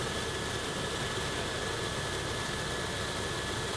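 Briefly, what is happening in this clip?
Helicopter engine and rotor noise heard from inside the cabin in flight.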